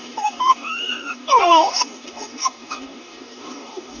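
Short, high whimpering cries that slide in pitch. The loudest one dips down and swoops back up about one and a half seconds in, and fainter ones follow.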